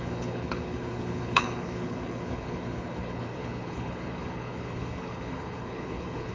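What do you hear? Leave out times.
Metal fork clinking against a ceramic plate while spaghetti is twirled.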